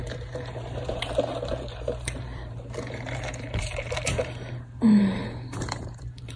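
Drinking from a paper cup, with small mouth clicks and rustles, then a short louder low sound about five seconds in as the cup is set down, and paper crinkling as fries are picked from the paper bag.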